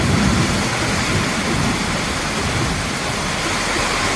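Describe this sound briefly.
Torrential rain pouring down steadily in gusty wind, with two low rolls of thunder.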